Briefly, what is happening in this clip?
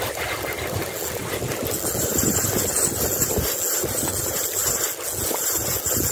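Spinning fishing reel being cranked, mixed with wind buffeting the microphone.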